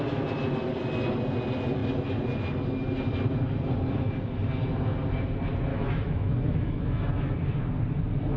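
Airbus A319's twin jet engines at climb-out thrust just after takeoff, a loud steady rumble. A faint whine slides slowly down in pitch and the high end fades as the airliner recedes.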